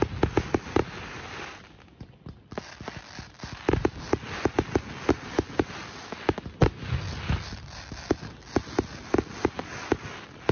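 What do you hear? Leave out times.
Festival fireworks finale.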